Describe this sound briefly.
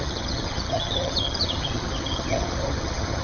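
Common cuckoo calling its falling two-note 'cu-coo' over and over at a steady pace.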